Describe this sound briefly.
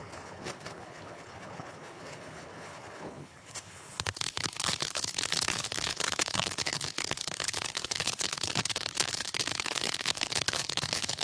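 Black Cat Tropical Thunder fireworks cake firing: loud, dense crackling from crackling stars amid spraying sparks.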